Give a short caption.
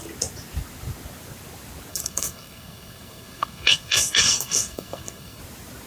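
Scattered sharp clicks of remote-control buttons being pressed to step through an on-screen keyboard.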